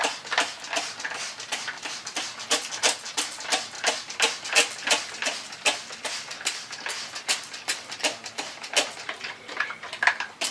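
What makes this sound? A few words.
spray bottle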